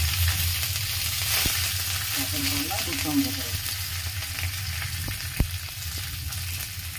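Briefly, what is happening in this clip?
Tempering of panch phoron, cumin, dried red chillies and green leaves sizzling hard in hot oil in an aluminium kadai, stirred with a metal spatula.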